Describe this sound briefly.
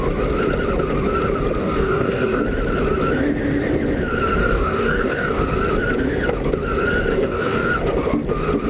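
Rally car engine heard from inside the cabin at speed, its revs rising and falling as the driver works the throttle, with a few brief breaks in the note. A steady rumble of tyres on the dirt track runs underneath.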